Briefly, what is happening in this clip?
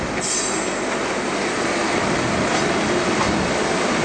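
An electric locomotive runs past at close range with a steady whine.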